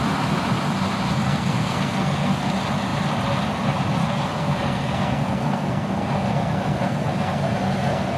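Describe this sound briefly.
Combine harvester and tractor diesel engines running steadily while corn is harvested, a loud, even machinery drone.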